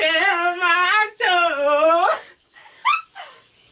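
Young women laughing hard in high-pitched, wavering bursts, the laughter breaking off a little past two seconds in, followed by a short rising squeak near three seconds.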